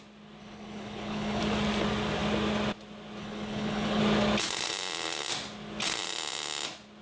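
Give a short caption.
MIG welder striking a series of tack welds on steel.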